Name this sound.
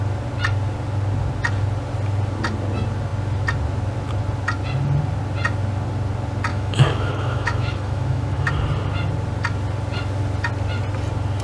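clock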